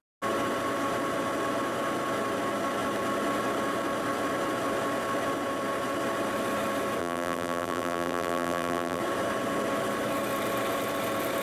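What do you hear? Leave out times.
A large 40-inch swing engine lathe running with its four-jaw chuck spinning a drive-shaft yoke.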